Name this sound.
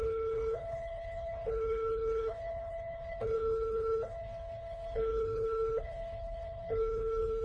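crossing siren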